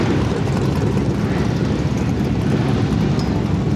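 Cammed 2006 Corvette Z06's 7.0-litre LS7 V8 with long-tube headers idling with an uneven, choppy lope while the car creeps forward.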